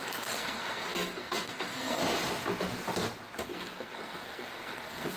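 Hard objects being handled on a workbench: three sharp knocks, the loudest about three seconds in, among lighter clatter.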